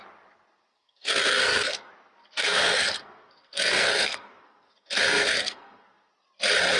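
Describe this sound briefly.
Industrial flat-bed sewing machine stitching ready-made piping into a blouse seam in short stop-start runs.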